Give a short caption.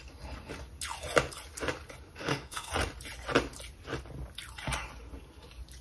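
A person biting and chewing freezer frost (ice), crunching in quick repeated chews.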